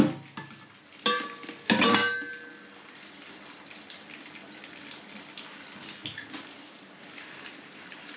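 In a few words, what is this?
running water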